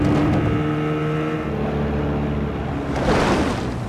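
Storm-and-flood movie soundtrack: steady held tones over rushing wind and water, then a surge of rushing water noise a little before the end.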